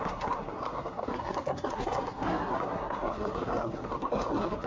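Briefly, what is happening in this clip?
Fat e-bike tyres rolling over a rocky gravel trail, with the bike rattling and clattering over stones and bumps.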